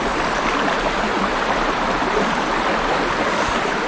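Shallow, riffly river water rushing steadily over rocks.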